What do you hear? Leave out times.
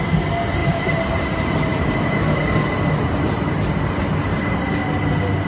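Southern Class 377 Electrostar electric multiple unit rolling past close alongside the platform: a steady rumble of wheels on rails with a low electric hum and a thin, high, steady squeal from the wheels.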